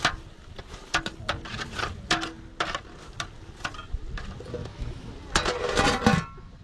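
A series of irregular sharp clicks and knocks, with a dense clatter of them about five seconds in.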